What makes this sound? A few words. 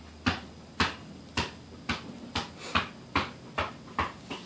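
clicking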